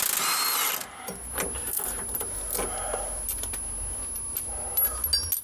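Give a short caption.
Cordless impact wrench hammering in short bursts.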